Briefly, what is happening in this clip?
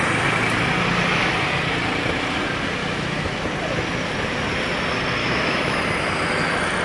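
Airbus A320-214 jet airliner's CFM56 engines at takeoff thrust during the takeoff roll and lift-off, heard from beside the runway as a steady jet rumble.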